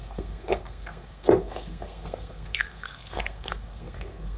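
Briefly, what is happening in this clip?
A person biting and chewing crispy fried food: irregular soft crunches and smacks.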